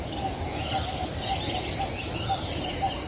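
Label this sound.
insects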